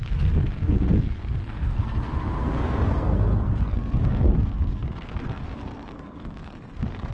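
A car passes on the wet road, its tyres hissing on the wet surface, swelling and fading with the loudest point about three seconds in. Gusts of wind buffet the microphone.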